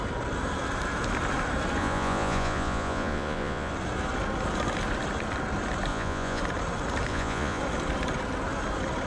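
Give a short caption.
Sur-ron electric dirt bike being ridden, its faint motor whine wavering in pitch under a steady rushing wind noise.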